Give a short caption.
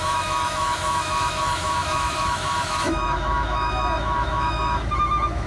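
Heavily loaded diesel cargo truck's reversing alarm sounding, first as a steady tone.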